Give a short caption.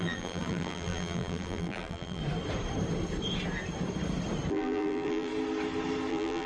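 Train running along the track, clacking over rail joints, with a thin, high wheel squeal coming and going.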